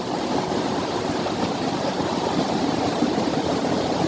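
Mountain creek rushing, a steady, even sound of flowing water.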